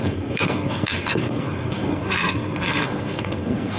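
A metal spoon scraping and tapping against a plastic tub and an aluminium pot as thick palm-fruit pulp is scraped out, several short scrapes and clicks over the first three seconds.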